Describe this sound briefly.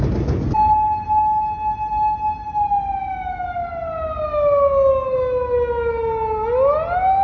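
Japanese police patrol car sirens wailing, slowly rising and falling in pitch over steady street traffic noise.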